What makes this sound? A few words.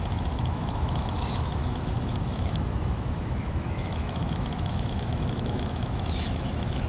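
animal call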